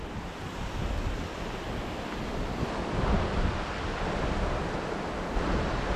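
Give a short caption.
Wind buffeting the microphone over a steady rushing hiss, with gusts rising and falling.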